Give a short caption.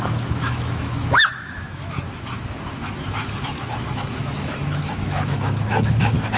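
A dog panting.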